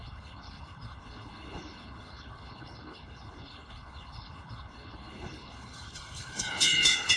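Freight train of boxcars rolling past, a steady rumble. About five and a half seconds in, a louder metallic ringing of several high tones comes in and slowly falls in pitch, with repeated clicks.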